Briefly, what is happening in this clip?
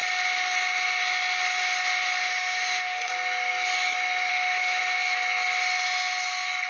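Bandsaw running with a steady whine as its blade cuts a curve through a wood block fed by hand.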